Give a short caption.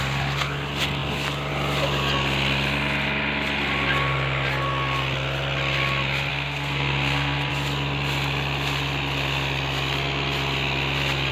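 New Holland tractor's diesel engine running steadily under load, hauling a loaded sugarcane trolley.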